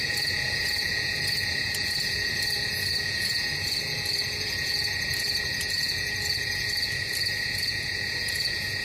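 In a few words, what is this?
insect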